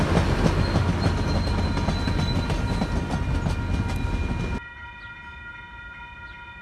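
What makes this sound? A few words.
crossing bell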